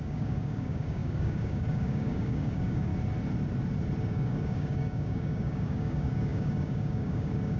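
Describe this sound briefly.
Steady cabin noise inside a Boeing 787-9 airliner in flight: a low rumble from its Rolls-Royce Trent 1000 engines and the airflow, with a faint steady whine running over it.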